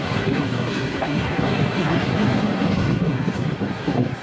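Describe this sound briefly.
A freight train of open-top hopper cars rolling past, its wheels clicking over the rail joints, with some wheel squeal.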